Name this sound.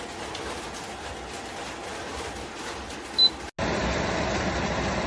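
air purifier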